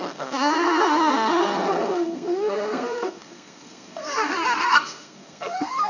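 A high, wavering whining cry with a shaky, bending pitch: one long stretch of about three and a half seconds, then two shorter cries about a second apart.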